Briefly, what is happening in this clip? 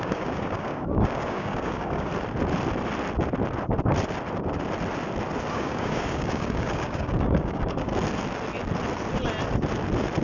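Wind buffeting a phone microphone on the open deck of a moving ferry: a loud, uneven rush with gusts.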